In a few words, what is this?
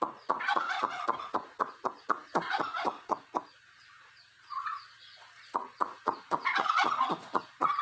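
chicken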